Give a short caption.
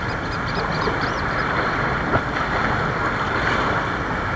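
Small waves breaking among rocks and washing up the sand at the water's edge.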